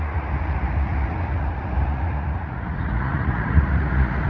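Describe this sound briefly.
Outdoor ambience.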